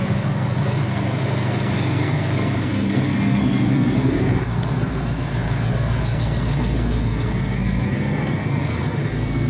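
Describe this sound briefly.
Classic car engines running as the cars drive by and pull away, a steady low engine note heard through a few short clips in turn.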